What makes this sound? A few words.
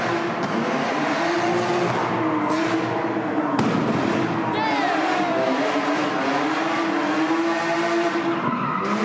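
car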